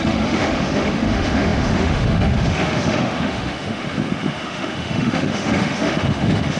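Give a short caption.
Passenger coaches being hauled slowly through the station by a shunting locomotive, the wheels clicking and knocking over rail joints and points, with faint wheel squeal. The rumble gradually fades as the rake moves away.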